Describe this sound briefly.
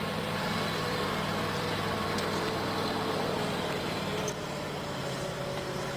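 Truck engine of a small fire tanker, a converted logging tanker, driving up a dirt road.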